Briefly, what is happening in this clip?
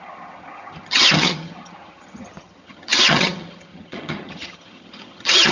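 Cordless staple gun firing staples through hardware cloth into wooden framing.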